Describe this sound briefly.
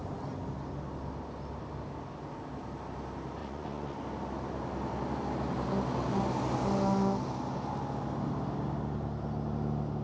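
Heavy diesel trucks, including concrete mixer trucks, driving slowly past one after another with their engines running at low revs.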